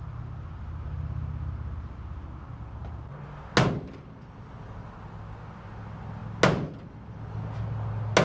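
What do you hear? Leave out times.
Three loud sledgehammer blows on a pickup's bent chrome steel bumper, knocking it back into shape, over a steady low rumble.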